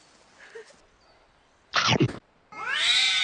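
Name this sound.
cat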